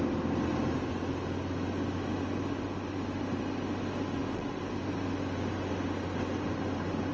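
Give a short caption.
Mercedes-Benz W124 driving at a steady pace, its engine and tyre noise heard from inside the car.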